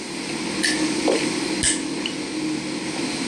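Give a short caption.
Steady low hum of cooking in a kitchen.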